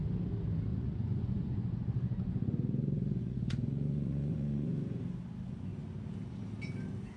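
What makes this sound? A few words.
vehicle engine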